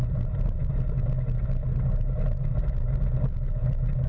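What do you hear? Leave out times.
Bicycle rolling steadily along a gravel path: a continuous low rumble of tyres on loose gravel and wind on the bike-mounted microphone.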